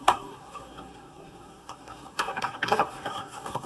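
Light handling clicks and taps as a wooden block is moved on the scroll saw's metal table and the blade is threaded through a drilled hole in it: a sharp click or two near the start, then a quick run of small ticks about two and a half seconds in. The saw is not running.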